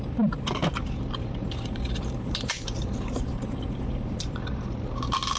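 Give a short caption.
Eating sounds: a few sharp clicks of a spoon and chewing.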